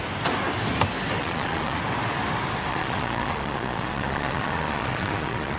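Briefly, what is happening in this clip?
Steady city street traffic noise.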